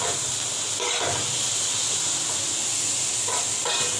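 Shrimp, onion and parsley sizzling steadily in a metal frying pan while a metal spoon stirs them, clinking against the pan about a second in and twice near the end; the last clink rings briefly.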